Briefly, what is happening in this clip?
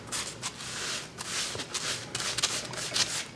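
A cloth rubbing oil into a wooden cutting board in many short wiping strokes, in runs with brief pauses.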